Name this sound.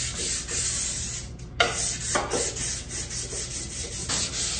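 sandpaper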